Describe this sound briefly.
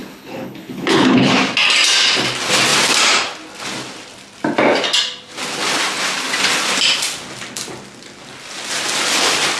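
Plastic stretch wrap film and plastic sheeting being handled: rustling and crinkling.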